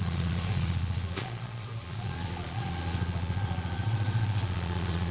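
Rock-crawling buggy's engine running hard under load as it climbs a boulder, easing off briefly about a second in, then building again.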